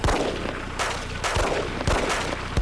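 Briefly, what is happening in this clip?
An exchange of gunfire: a long string of single gunshots at irregular intervals, some in quick succession.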